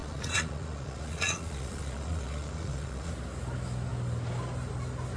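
Two sharp metallic clinks, about a second apart, of a steel wrench against the wheel nuts on a road roller's wheel rim, over a steady low hum.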